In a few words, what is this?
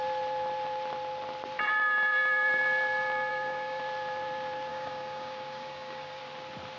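bell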